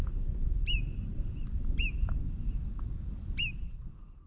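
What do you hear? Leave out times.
Alpine marmot giving its alarm call.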